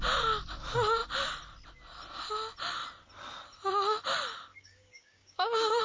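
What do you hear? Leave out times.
A wounded woman gasping and moaning in pain: a run of short, breathy cries with wavering pitch, broken by brief pauses.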